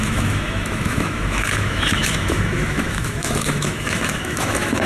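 Cardboard shipping box being opened by hand: rustling of cardboard and plastic wrapping with irregular sharp crackles.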